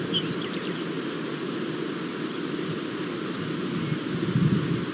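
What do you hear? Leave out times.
Outdoor waterhole ambience.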